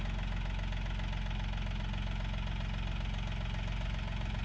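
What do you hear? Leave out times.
John Deere 5036 EN tractor's diesel engine running steadily under load as the tractor pulls a tillage implement through soil.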